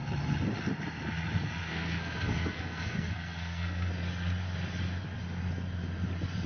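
Kubota DC95 combine harvester at work in standing rice: its 95-horsepower diesel engine runs with a steady low drone, the threshing machinery rushing over it.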